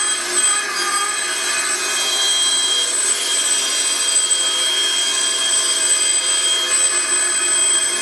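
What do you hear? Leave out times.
Bandsaw running and cutting along a long wooden board, a steady machine-and-cutting sound with no breaks.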